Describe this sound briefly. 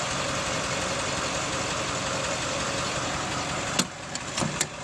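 2000 Blue Bird Mini Bird school bus engine idling with a steady hum.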